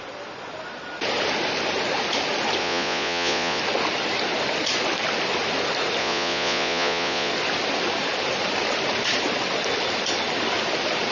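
Steady rush of flowing water, coming in suddenly about a second in after a faint hiss, with a few brief sharp clicks scattered through it.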